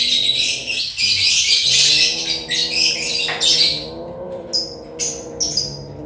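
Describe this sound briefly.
A Persian cat yowling while mating.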